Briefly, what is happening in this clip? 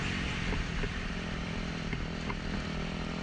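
Yamaha YZ250F's four-stroke single-cylinder engine revving up again and again as the dirt bike is ridden, with wind rushing over the microphone.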